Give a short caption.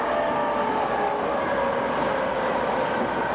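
E217 series electric train running, the whine of its Mitsubishi IGBT-VVVF inverter and traction motors sliding slowly down in pitch over a steady rumble of wheels on rail, with a few clacks.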